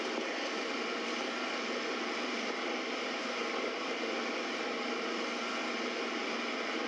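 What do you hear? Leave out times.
Film projector running: a steady mechanical whirr and clatter that holds unchanged throughout.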